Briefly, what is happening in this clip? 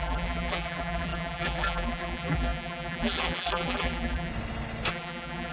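Excavator engine running steadily with a constant hum, cutting in abruptly after a brief silence. Over it come sharp metal clanks.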